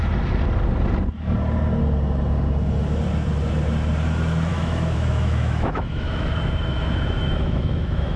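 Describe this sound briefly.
Can-Am Defender side-by-side's engine running steadily under way at about 4,650 rpm, heard from the cab.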